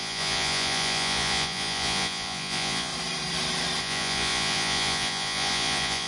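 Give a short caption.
Countertop food processor motor running steadily at high speed, grinding chunks of raw cassava fed in by hand into a fine mash.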